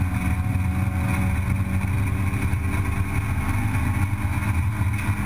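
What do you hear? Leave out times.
Race car's engine running at speed on track, heard from inside the cockpit with road and wind noise.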